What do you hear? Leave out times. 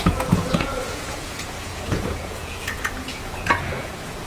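Eggs tapped against the rim of a plastic mixing bowl and their shells cracked open: a scattered series of short sharp taps and cracks.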